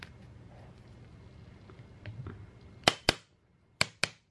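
Metal spoon tapping a metal bath bomb mould to knock off the excess mix: two sharp clicks about three seconds in, then two more a second later. Before them, faint handling of the crumbly powder as the mould is pressed.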